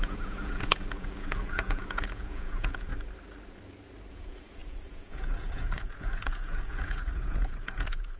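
Radio-controlled Honcho trail truck driving over rocks and through dry brush: its electric motor and drivetrain whine, with frequent sharp clicks and knocks from sticks and stones hitting the truck. The drive noise holds steady for a couple of seconds near the middle and dips briefly near the end.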